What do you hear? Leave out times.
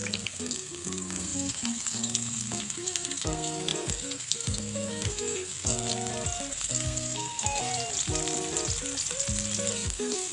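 Sliced shallots, garlic, chillies and galangal frying in hot oil in a wok: a steady sizzle, stirred now and then, with a few sharp knocks of the utensil against the pan.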